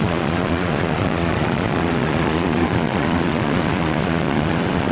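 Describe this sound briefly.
Steady roar of Niagara Falls and the rushing, churning river water below it, an even rush of water.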